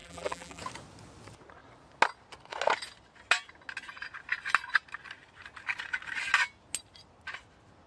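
Small metal char-cloth tin being handled and opened: a few sharp clicks of the tin lid and light metallic clinks, with rustling at the start as a hand rummages in a bag.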